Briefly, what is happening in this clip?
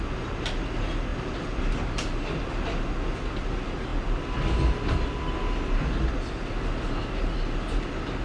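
R188 subway train running in an underground station.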